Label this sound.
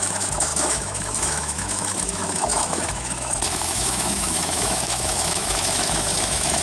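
pouring water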